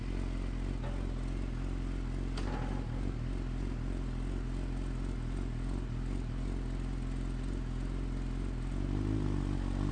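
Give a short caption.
2017 Suzuki GSX-R 1000's inline-four engine with an Akrapovič full exhaust system, idling steadily on a motorcycle dyno.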